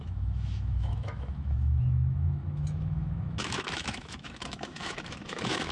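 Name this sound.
brake work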